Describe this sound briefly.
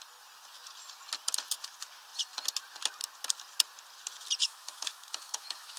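Small birds giving short high chirps outside.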